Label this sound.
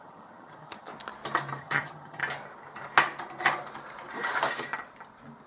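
tool handling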